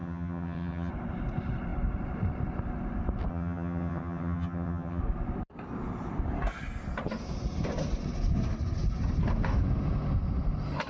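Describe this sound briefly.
Borewell drilling rig's engine running steadily.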